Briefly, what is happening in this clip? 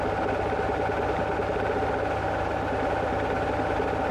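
8mm cine projector running steadily: a constant mechanical whirr with a steady hum tone and a fast, even flutter from the film transport.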